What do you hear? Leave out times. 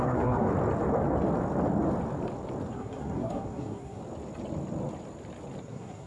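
Thunder rumbling.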